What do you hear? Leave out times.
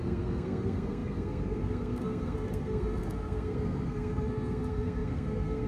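Airbus A320neo jet engines heard inside the cabin.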